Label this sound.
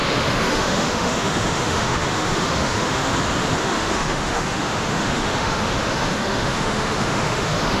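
stream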